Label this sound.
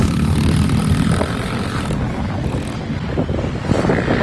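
dirt bike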